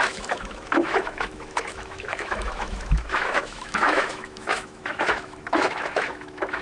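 Paddle strokes dipping and splashing in lake water beside a stand-up paddleboard, an uneven run of short splashes under a faint steady hum. A brief low wind rumble hits the microphone about two and a half seconds in.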